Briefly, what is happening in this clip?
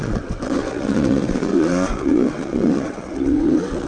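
Dirt bike engine under load at low speed, its revs rising and falling as it crawls up a rocky climb.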